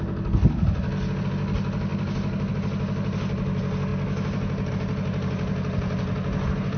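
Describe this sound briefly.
Polaris ATV engine running steadily under load as it tows logs over snow.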